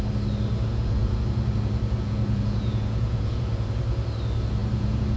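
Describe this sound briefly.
A steady low mechanical hum throughout, with faint short bird chirps above it.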